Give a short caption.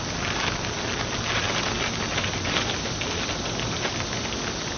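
Crinkling and crackling of a wet Cuben fiber (Dyneema composite) pack liner being handled as its roll-top closure is unrolled, a run of irregular small crackles with a few sharper ones.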